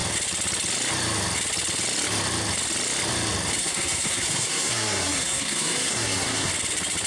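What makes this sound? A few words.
motorcycle engine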